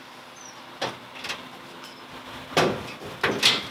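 Steel hood of a 1967 Ford Country Squire being unlatched and raised: sharp clicks from the latch release about a second in, then louder metal clunks and a creak as the hood swings up on its hinges near the end.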